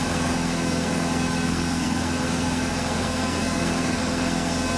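Steady, faint hum of a Cessna 150's four-cylinder Continental O-200 engine running at low power on the ground, under an even hiss.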